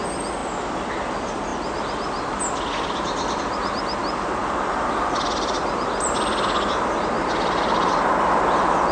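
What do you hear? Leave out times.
British Rail Class 14 diesel-hydraulic locomotive D9555 running slowly at a distance.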